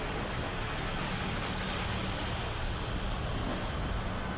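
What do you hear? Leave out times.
City street traffic noise: a steady din of idling and slow-moving cars and trucks, with a low engine hum underneath.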